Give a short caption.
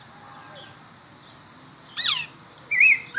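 Bico-de-pimenta (black-throated grosbeak) calling.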